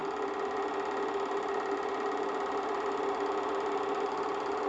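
8mm film projector running with a steady mechanical whir and rapid clatter.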